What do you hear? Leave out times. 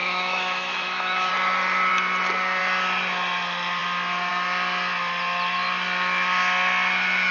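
A small engine running steadily at high speed.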